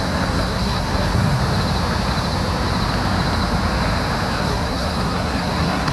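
Steady outdoor ambience at a ballfield at night: an even low rumble and hiss with no distinct events, and a faint high chirping that repeats evenly.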